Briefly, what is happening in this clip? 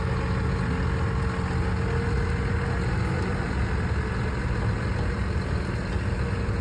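John Deere 6155R tractor's six-cylinder diesel running steadily, with a steady whine above the engine note.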